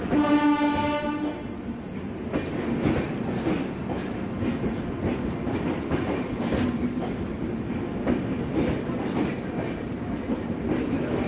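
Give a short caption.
Passenger coaches of a long train rolling steadily past, with wheels clattering and rumbling on the track.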